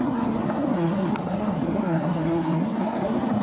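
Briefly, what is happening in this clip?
A riverboat's engine running steadily, a constant drone with a few held low tones, heard on board while the boat cruises.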